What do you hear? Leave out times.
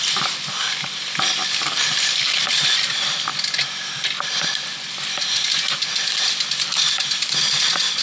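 Mountain bike on a dirt trail: a steady crackle from the ground, with scattered sharp clicks and a ratchet-like ticking.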